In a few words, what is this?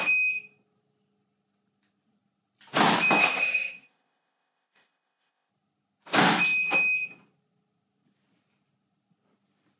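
air pistol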